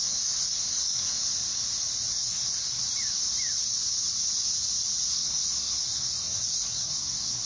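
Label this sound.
insects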